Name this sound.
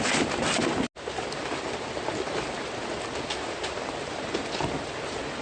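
ambience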